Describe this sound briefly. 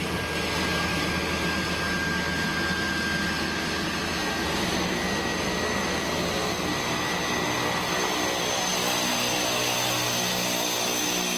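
Cessna Caravan single-engine turboprop taxiing close by: a steady high-pitched turbine whine over the propeller's drone. It grows louder as the aircraft comes near.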